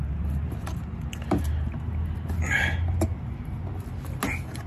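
A hand pulling at the still-clipped plastic fog light trim bezel in the bumper of a 2011 Subaru Outback. There are three sharp clicks and knocks, one about one and a half seconds in and two near the end, over a steady low rumble.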